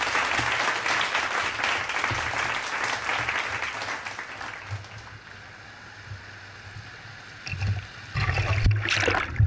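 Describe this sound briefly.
Shallow surf washing around a skimboard, picked up through a GoPro housing.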